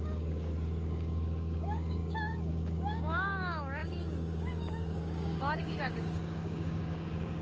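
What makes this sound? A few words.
truck engine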